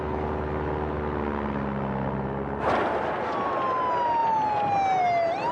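A steady low engine drone, then about halfway through a siren starts wailing, its pitch sliding slowly down and then sweeping back up near the end.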